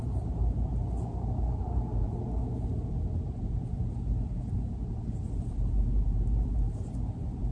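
Steady low rumble of background noise, with a few faint rustles as braided hair is untwisted by hand.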